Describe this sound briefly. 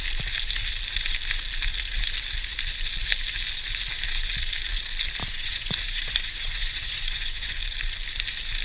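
GT Outpost Trail mountain bike rolling over a gravel forest track: a steady crackling crunch of tyres on loose stones, with scattered small clicks and rattles from the bike and a constant low rumble.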